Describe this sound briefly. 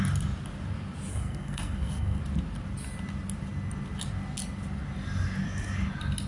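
Noble Wedge combination cable lock being fitted into a laptop's security slot and handled: scattered small clicks.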